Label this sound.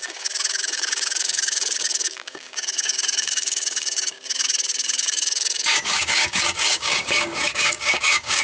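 hand saw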